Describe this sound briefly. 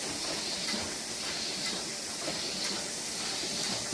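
Single-colour Roland sheet-fed offset press running and passing card sheets through: a steady machine noise with hiss and light, regular clicking.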